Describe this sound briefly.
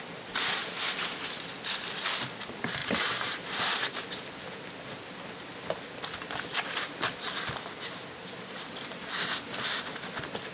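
Maltipoo puppy chewing and pawing at a black GPS case on carpet: irregular scratchy rustles and scuffs with a few small knocks.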